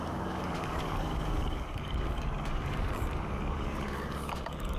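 Wind rumbling on the microphone over the wash of ocean surf, with a couple of short clicks about four and a half seconds in.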